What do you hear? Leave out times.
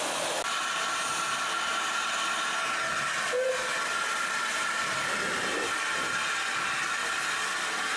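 BR Standard Class 8 Pacific 71000 Duke of Gloucester blowing off steam in a loud, steady hiss.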